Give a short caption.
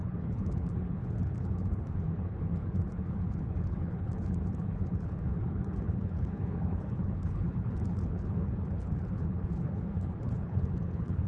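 Cabin noise of a 2005 Peugeot 206 1.4 HDi (8-valve common-rail turbo diesel) at a steady cruise: an even low drone of engine and road noise that holds level throughout.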